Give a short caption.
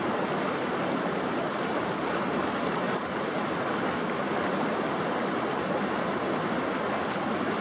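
River rapids.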